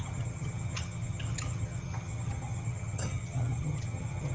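A few light clicks and clinks of a small fork picking at food in a plastic wrapping, the sharpest about three seconds in, over a steady low hum.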